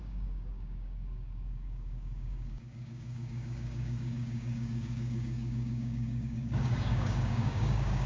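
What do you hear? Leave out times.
Classic Mopar V8 muscle-car engines running at low speed as the cars roll past, a loud, steady low rumble.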